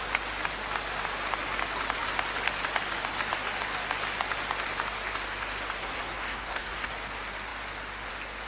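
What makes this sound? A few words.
crowd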